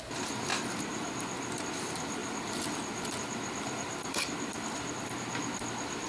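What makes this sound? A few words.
wooden sticks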